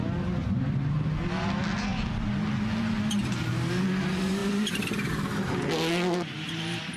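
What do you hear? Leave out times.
Subaru Impreza WRC rally car's turbocharged flat-four engine revving hard at speed in several passes, its pitch climbing through each gear and dropping sharply on shifts and lifts. Tyres scrabble on the loose surface.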